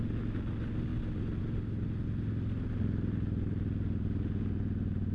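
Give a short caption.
2008 Yamaha Raider's 113-cubic-inch V-twin running steadily at an even cruising speed through its debaffled stock exhaust.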